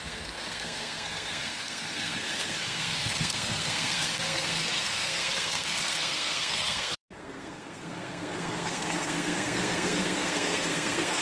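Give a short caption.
Märklin model trains running on a layout: a steady whir and rattle of the locomotives' motors and wheels rolling on the track.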